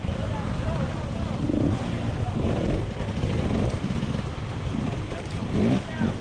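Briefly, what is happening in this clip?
Dirt bike engines running and revving unevenly as riders pick their way over a rock section, with spectators' voices talking over them.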